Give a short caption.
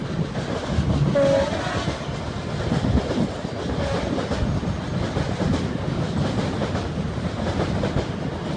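Two diesel freight trains passing on a rail bridge: a Class 60 locomotive with empty oil tank wagons and a Class 66 with loaded tanks going the other way, their diesel engines running under wheels clattering over the rail joints.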